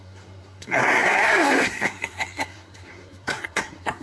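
A man lets out a loud, drawn-out throaty vocal sound about a second in, lasting about a second, its pitch rising and then falling. It is followed by small smacking and chewing clicks as he eats grilled catfish by hand.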